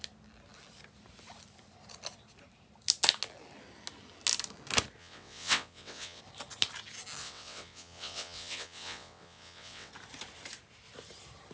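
The seal of an iPhone 12 Pro Max box being torn off by hand: a few sharp rips about two and a half to six and a half seconds in, then a run of crinkling and rustling as the strip comes away and the box is handled.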